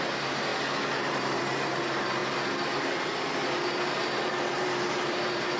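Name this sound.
vacuum cleaner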